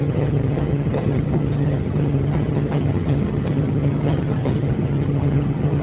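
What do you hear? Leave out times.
Passenger train running along the track, heard from a moving coach: a steady rumble with quick wheel clicks over the rails.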